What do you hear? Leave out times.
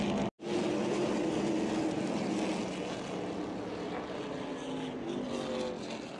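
Race truck V8 engines droning as trucks circle the track, steady and loud.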